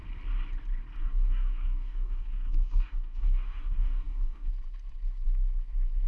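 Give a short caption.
Wind buffeting the microphone of a camera riding on a mountain bike descending a dirt trail at speed, with steady tyre noise and scattered clicks and rattles from the bike over rough ground.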